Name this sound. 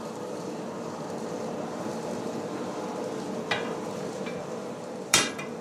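anvil hammering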